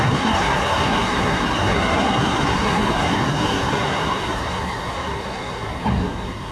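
Freight train of bogie hopper wagons rolling past at speed, a steady rumble of wheels on rail that fades as the end of the train goes by. A single sharp knock about six seconds in.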